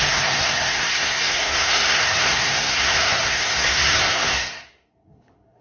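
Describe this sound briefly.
Electric hand mixer beating cake batter in a glass bowl. A couple of knocks.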